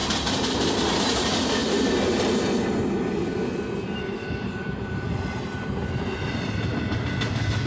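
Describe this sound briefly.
Freight cars of a mixed freight train rolling past close by, their wheels clacking over the rail joints in a continuous loud rumble that swells and eases as different cars go by.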